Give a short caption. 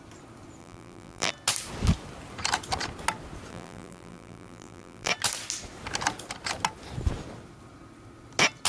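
A .177 AGT Vulcan 3 pre-charged pneumatic air rifle.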